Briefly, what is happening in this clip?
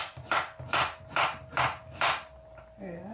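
Chef's knife slicing courgette and striking a wooden chopping board: a quiet start.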